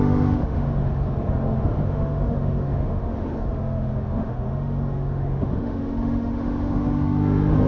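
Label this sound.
motorcycle engine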